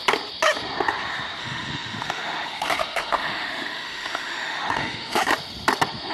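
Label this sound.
skateboard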